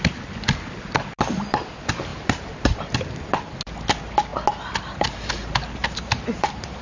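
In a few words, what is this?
mortar and pestle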